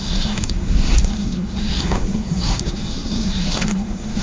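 Fly line zipping through the rod guides and swishing through the air during false casts: several brief rasping strokes.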